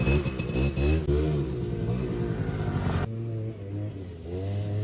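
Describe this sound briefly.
1994 Suzuki LT80 Quadsport's small two-stroke single-cylinder engine revving up and falling back over and over as the quad is ridden, growing louder each time it comes close.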